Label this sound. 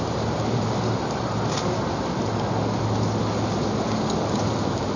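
bird chicks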